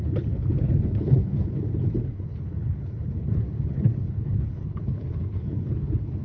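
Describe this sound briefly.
Car driving slowly on a rough dirt track, heard inside the cabin: a steady low rumble of engine and tyres.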